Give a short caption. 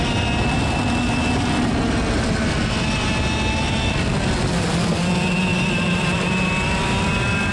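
Single-speed KA100 two-stroke kart engine heard from on board at racing speed, its pitch climbing steadily down each straight and dropping sharply off throttle into each corner, several times over.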